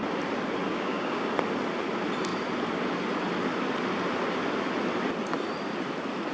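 Steady hiss of rain falling through tree foliage, with a few sharp single drip taps, the loudest near the end.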